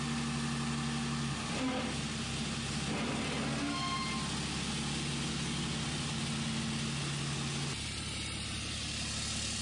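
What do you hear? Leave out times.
Ram dually pickup's Cummins turbo-diesel engine running and idling through its newly fitted aftermarket exhaust.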